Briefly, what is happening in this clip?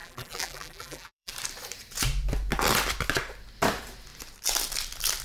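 Trading card packs and their cardboard mini-boxes being handled and torn open: irregular rustling, crinkling and tearing of foil wrappers and cardboard, with a few brief drop-outs to silence.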